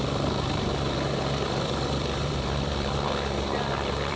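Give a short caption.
Air ambulance helicopter's rotor and turbine engine running loud and steady as it descends from a low hover and sets down on a grass field.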